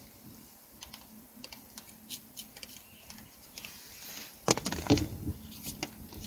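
Light tapping and clicking of a macaque's hands and feet on a car's bonnet and windscreen, heard from inside the car, with louder knocks about four and a half seconds in and again near the end.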